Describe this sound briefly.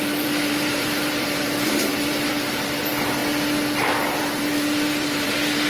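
PR BG 35-45 circular-saw canter (two 45 kW saw motors) running while a log is fed through on its track-chain conveyor between spiked feed rollers and sawn into beams and side boards: a loud, steady machine hum with a few short knocks from the log and feed mechanism.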